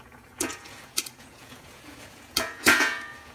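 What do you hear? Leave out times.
Popcorn kernels popping in a covered steel pot: irregular sharp pops, each striking the metal with a short clanging ring, about seven of them.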